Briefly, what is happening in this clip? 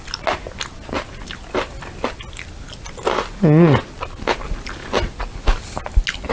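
Close-up crunching and chewing of raw yellow bell pepper strips dipped in sauce: many short crisp crunches.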